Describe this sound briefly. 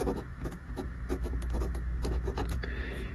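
Fountain pen with a Schmidt steel nib writing on thin Tomoe River paper: a run of short, quick pen strokes.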